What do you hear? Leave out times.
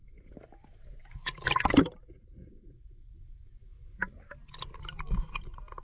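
Water sloshing and gurgling around a camera held at the sea surface as it dips under and rises through the waterline.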